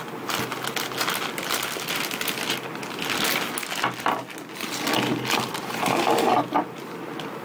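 Plastic packaging and paper wrapping being pulled open and unfolded by hand: continuous rustling and crinkling, with a sharp knock near the end.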